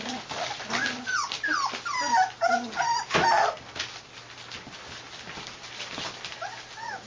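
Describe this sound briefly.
A litter of young puppies whining and squeaking as they tussle: many short high-pitched cries that rise and fall, coming in clusters with quieter gaps. A couple of sharp knocks stand out.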